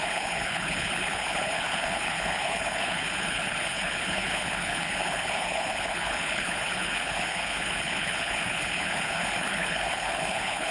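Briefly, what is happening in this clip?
Steady wind and road noise from a vehicle driving at speed, rushing evenly with no change in level.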